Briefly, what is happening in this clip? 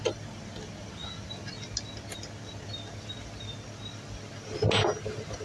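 Light metallic clicks and taps of a tool and bolts on an industrial sewing-machine head as its bolts are tightened.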